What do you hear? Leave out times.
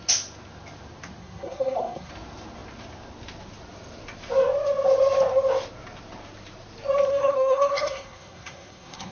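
Congo African grey parrot calling at scattered moments.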